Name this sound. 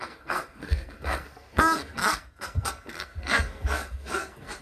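squeaky toy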